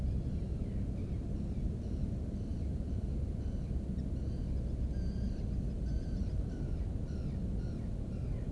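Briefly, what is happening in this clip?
A steady low rumble runs throughout.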